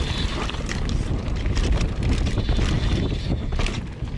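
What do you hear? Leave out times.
Mountain bike riding down a dirt singletrack: knobby tyres rolling over dirt and roots and the bike rattling over bumps, with a steady wind rumble on the microphone.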